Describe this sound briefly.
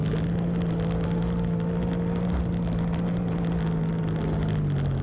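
ATV engine running while the quad is ridden.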